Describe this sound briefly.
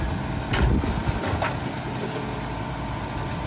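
Rear-loader garbage truck running while its hydraulic cart tipper lifts a plastic recycling cart and dumps it into the hopper.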